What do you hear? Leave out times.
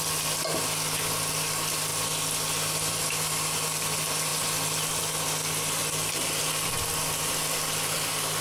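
Spice paste frying in a pan with a steady sizzle as pieces of raw rohu fish head are laid in.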